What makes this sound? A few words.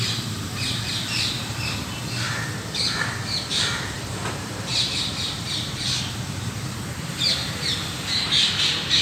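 parakeet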